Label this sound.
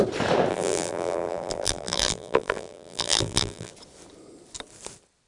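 rifle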